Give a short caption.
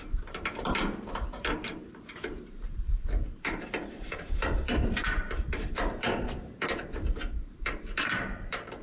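Ratchet socket wrench clicking in short, irregular runs as a bolt on a hay baler's knotter is loosened by hand, with metal tools clinking against the frame.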